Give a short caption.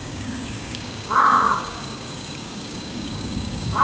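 Crows cawing.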